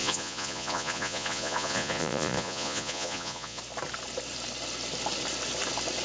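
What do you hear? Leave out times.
Potato curry gravy simmering and bubbling in a pan over medium heat, a steady sizzling hiss, with a few sharp knocks from the pan and wooden spoon.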